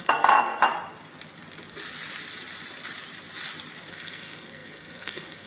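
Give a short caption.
Wooden spatula scraping and turning cooked rice in a frying pan, mixing it into fried onion masala.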